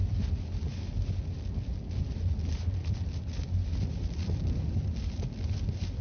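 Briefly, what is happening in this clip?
Heavy storm rain on a car driving along a wet road, heard from inside the car as a steady wash of noise over a deep rumble.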